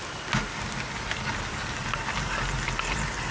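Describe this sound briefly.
Scattered faint clicks and crackles of a spur-wheel wire embedder rolling along a frame wire, pressing it into a sheet of beeswax foundation.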